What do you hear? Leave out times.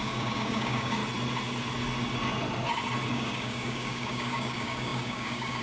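Vertical bandsaw with a 6 mm blade running and cutting a circle in a wood block on a circle-cutting attachment.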